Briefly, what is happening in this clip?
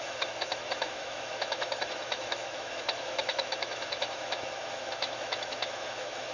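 A small animal scratching and clicking inside a wall.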